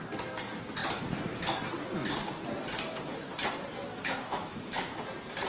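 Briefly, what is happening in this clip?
Hand screwdriver driving a screw into a wooden stool frame.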